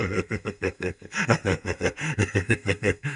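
A deep male voice laughing in a quick run of short, breathy snickers.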